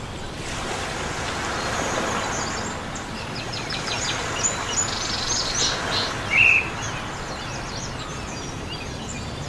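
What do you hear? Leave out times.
Outdoor ambience.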